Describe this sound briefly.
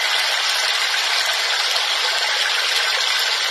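Waterfall: a steady, unbroken rush of falling water, hissy and bright with little deep rumble.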